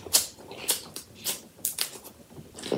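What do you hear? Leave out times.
Eating snow crab legs.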